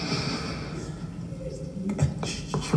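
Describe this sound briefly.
Vinyl record playing an experimental tape collage of human body sounds: breaths, gasps and mouth noises.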